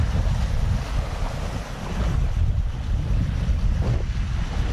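Wind buffeting the microphone with steady, loud rumbling, over the wash of sea waves.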